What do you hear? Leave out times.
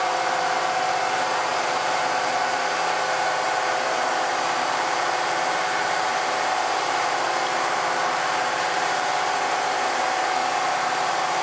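Spindle moulder running at speed while oak stock is fed past its cutter, a loud steady machine whine.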